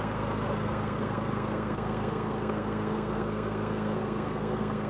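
Lawn-Boy push mower's small engine running at a steady speed.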